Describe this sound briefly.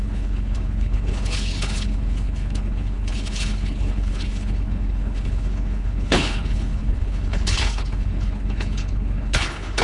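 Pieces of scrap iron being thrown off a trailer, landing with irregular metal clanks and bangs.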